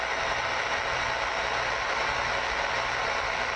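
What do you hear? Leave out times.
Stryker SR-497HPC CB radio's speaker giving a steady, loud static hiss from the receiver.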